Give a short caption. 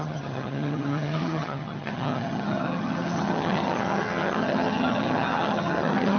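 Autocross race cars' engines revving hard on a dirt track, the pitch climbing and dropping over and over through gear changes and corners.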